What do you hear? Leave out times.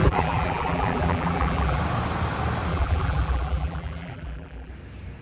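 Outdoor town ambience made of a few cut-together takes.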